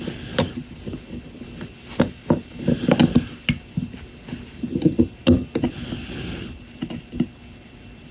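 Small irregular clicks and taps of steel tweezers and a fingertip working the metal battery clasp and plastic spacer of a Fossil FS-4487 quartz movement, pressing the clasp back down over the new SR920SW battery. The sharpest click comes a little after halfway, followed by a brief scrape.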